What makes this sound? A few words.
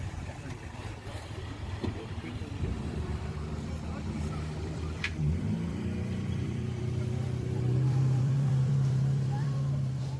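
motorboat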